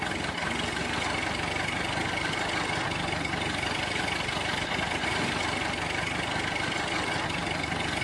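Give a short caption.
Tractor engine running steadily at idle, an even chugging drone with a thin steady whine above it.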